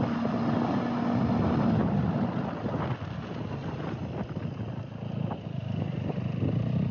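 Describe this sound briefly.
Kymco MXU 300 quad's engine running as it is ridden.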